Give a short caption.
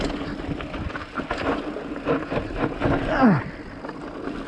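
Mountain bike riding down a dirt trail: tyres running over the ground with a steady hum, rattling and clicking over bumps, and wind on the microphone.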